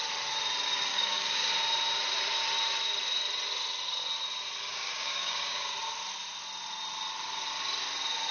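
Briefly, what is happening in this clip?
An Align 550 electric RC helicopter with a 600 tail boom in flight, its motor and rotors giving a steady high whine.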